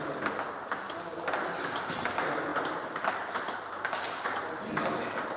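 Irregular clicks of table tennis balls striking rackets and tables, over a faint murmur of voices.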